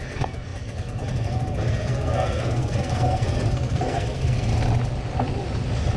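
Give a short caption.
Wind rush and rattle from a mountain bike riding fast down a dirt forest trail, heard on a bike- or helmet-mounted camera's microphone.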